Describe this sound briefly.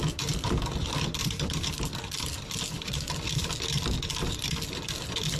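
Hand deburring tool with a swivel blade scraping around the inside rim of a copper tube end on an evaporator coil: a rapid, rasping scrape and click.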